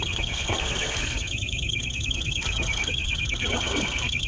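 A hooked fish splashing and thrashing at the surface as it is reeled in close, twice, the second time near the end. Over it a steady high warbling buzz, rapidly wavering in pitch, runs throughout, with a low rumble beneath.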